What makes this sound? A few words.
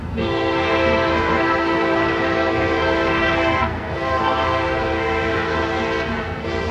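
train horn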